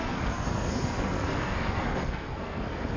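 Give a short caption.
Yamaha YZ450 dirt bike riding at a steady speed, its engine running under heavy wind noise on the microphone, with the engine note coming through more clearly at times.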